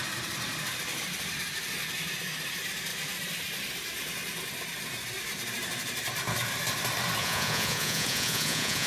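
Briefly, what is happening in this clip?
Plarail E1 Series Shinkansen Max toy train running on plastic track: its small battery motor and gears whir steadily.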